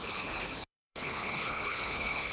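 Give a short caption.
Evening outdoor chorus: a steady high-pitched insect drone.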